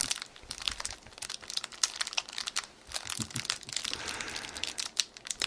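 Clear plastic bag crinkling as hands squeeze and turn it: a steady run of quick, sharp crackles.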